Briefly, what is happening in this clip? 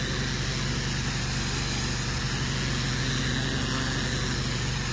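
Pressure washer running steadily: a motor's even drone under the hiss of a high-pressure water jet spraying against a brick wall.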